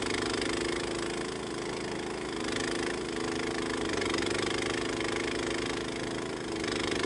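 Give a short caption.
Walk-behind snow blower's small engine running steadily under load as it cuts a path through deep snow and throws it from the chute.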